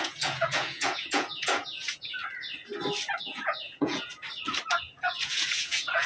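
Domestic hens clucking, a quick run of short clucks and calls throughout.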